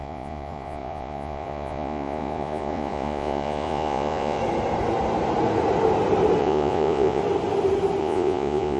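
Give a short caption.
JR Kyushu 415 series electric train arriving and braking to a stop: its motor and gear whine falls steadily in pitch as it slows, loudest as the cars pass.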